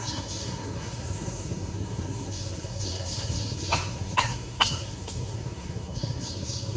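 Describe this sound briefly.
Outdoor forest ambience.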